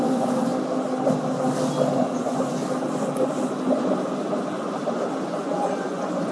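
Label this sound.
room noise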